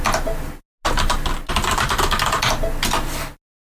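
Computer keyboard typing: a quick run of key clicks as a command is typed, cut off abruptly by short dead-silent gaps.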